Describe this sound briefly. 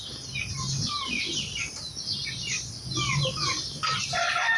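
Small birds chirping continually.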